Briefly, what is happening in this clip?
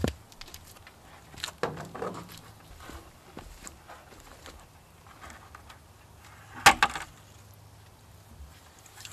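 A shovel digging into soft garden soil, in a quick series of sharp scrapes and heavy thuds as the blade cuts in and dirt drops.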